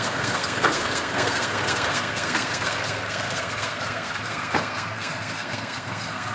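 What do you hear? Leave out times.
New Holland diesel tractor running steadily while driving a round baler at work, with the clatter of the baler's roller chains and sprockets over the engine hum.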